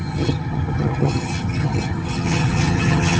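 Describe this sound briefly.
A 2TE10M twin-section diesel locomotive running light, its two-stroke 10D100 diesel engines rumbling as it approaches.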